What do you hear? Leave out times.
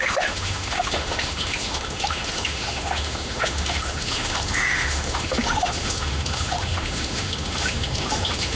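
Koi splashing and slurping at the pond surface as they feed: a few short, sharp water splashes.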